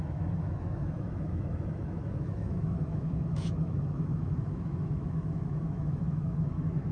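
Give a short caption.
Steady low drone of an Airbus A330-300 airliner's cabin in cruise, heard inside the lavatory, with a few brief clicks from handling the fittings.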